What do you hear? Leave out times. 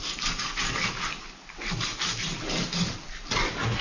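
Knife slicing through a northern pike's flesh and scaly skin near the tail: runs of quick scraping cutting strokes in several spells, with short pauses between them.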